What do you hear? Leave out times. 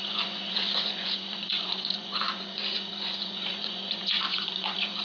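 Wet chewing and mouth sounds of a person eating papaya salad by hand.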